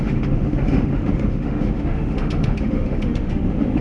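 An old motorhome driving, heard from inside the cab: a steady low engine and road drone with quick rattling and clicking over it.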